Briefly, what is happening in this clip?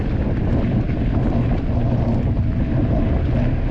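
Wind buffeting the microphone of a bike-mounted action camera while riding an electric mountain bike, mixed with the rumble of knobby fat tyres rolling over a dirt trail, steady throughout.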